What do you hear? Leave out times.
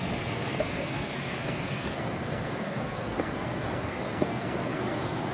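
Water rushing and splashing down between boulders in a small rocky waterfall: a steady, even rush whose tone shifts a few times.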